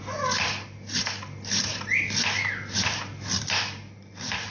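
Kitchen knife slicing cucumber on a plastic cutting board: about nine sharp cuts, roughly one every half second.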